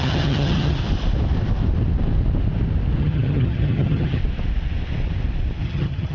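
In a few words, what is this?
ocean waves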